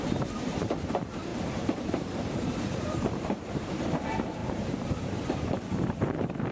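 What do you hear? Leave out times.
Narrow-gauge train heard from inside a moving carriage: a steady rumble with wheels clicking over the rail joints.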